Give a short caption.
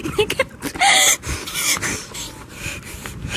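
Scattered indistinct voices and breathing of people running, with knocks and rustling from a handheld camera.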